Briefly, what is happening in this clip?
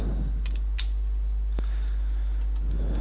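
A few light metallic clicks and two brief soft swells of noise as a brake caliper guide-pin bolt is fitted by hand and a socket wrench is put onto it, over a steady low hum.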